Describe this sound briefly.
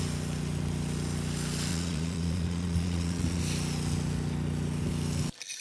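A knife slicing through a bundle of rolled woven mats in a quick series of crackling cuts.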